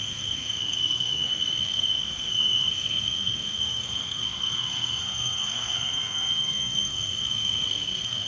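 Insects trilling in the grass: one continuous high-pitched tone that holds at a steady level.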